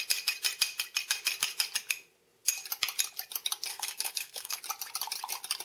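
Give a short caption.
Metal fork beating eggs in a ceramic pot, clicking against the sides in rapid, even strokes.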